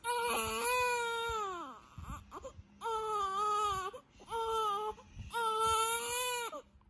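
Young infant crying: four long wails with short breaths between them, the first falling in pitch as it ends.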